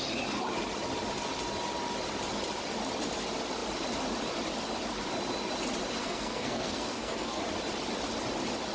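Steady running noise heard inside the cabin of the DFW Skylink, a rubber-tyred Bombardier Innovia automated people mover, cruising along its guideway. A single sharp knock comes near the end.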